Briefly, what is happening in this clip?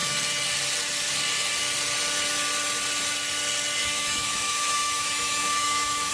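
Hose-powered Brush Hero spinning brush scrubbing an alloy car wheel.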